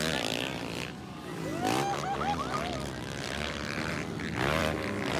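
Motocross dirt bike engines revving hard, their pitch rising and falling again and again as riders open and close the throttle over the jumps.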